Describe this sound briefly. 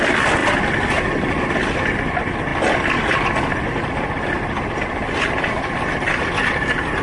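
A vehicle engine running steadily while moving along a rough dirt track, with a few brief louder jolts.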